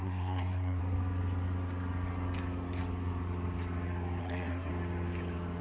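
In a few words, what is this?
engine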